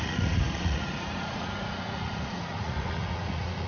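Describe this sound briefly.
An engine running steadily with an even drone.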